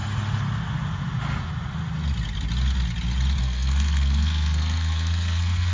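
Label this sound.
truck engine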